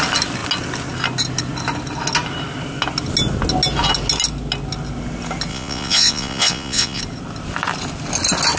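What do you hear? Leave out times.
Steel trailer safety chains and metal hitch-lock parts clinking and jangling as they are handled, in several short bursts of clinks.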